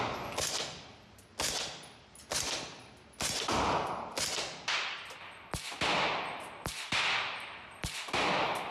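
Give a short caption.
Suppressed Daniel Defense DDM4 PDW in 300 Blackout, fitted with a SilencerCo Omega 300 suppressor, fired semi-automatically.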